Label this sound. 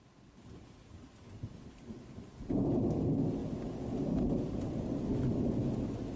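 thunder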